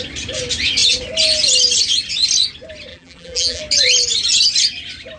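Caged doves cooing in low, drawn-out notes that rise and fall, over a steady chatter of high chirps from small cage birds.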